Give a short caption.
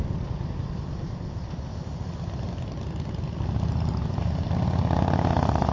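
Motorcycle running at highway speed, with wind rushing over the helmet-mounted microphone and engine noise.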